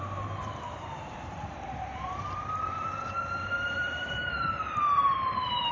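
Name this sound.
siren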